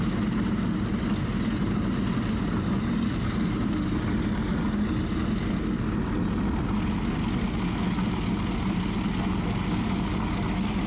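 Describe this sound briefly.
A 1980 Hoes drainage machine's air-cooled Deutz V8 diesel running steadily under load as the trencher cuts a drain through the soil.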